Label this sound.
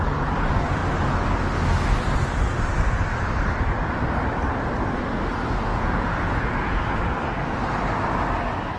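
traffic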